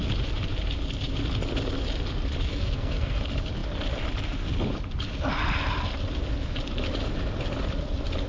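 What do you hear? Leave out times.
Mountain bike rolling fast over a dirt and leaf-covered trail: wind buffeting the handlebar camera's microphone over the rumble and crunch of knobbly tyres, a loud steady rush.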